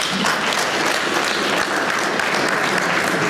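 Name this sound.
audience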